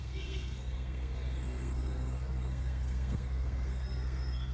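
Open-top double-decker bus engine running with a steady low drone, heard from aboard the moving bus and growing slightly louder in the first couple of seconds; a single short tick about three seconds in.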